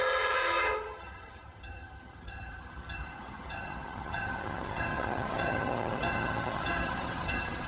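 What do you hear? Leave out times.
Diesel freight train led by Maryland Midland GP38-3 locomotives sounding its horn in the grade-crossing pattern: long, long, short, long. After the last blast the locomotives' engines grow louder as they approach, with a bell ringing at a steady beat.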